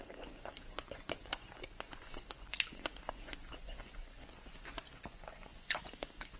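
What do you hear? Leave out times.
A person chewing raw salmon close to a lapel microphone: soft chewing with many short mouth clicks at irregular intervals.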